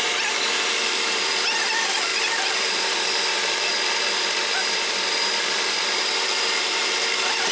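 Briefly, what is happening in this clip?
Metal lathe turning a steel truck transmission input shaft.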